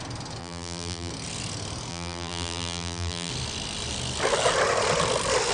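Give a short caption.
BMX bike riding on asphalt with its tyres rolling.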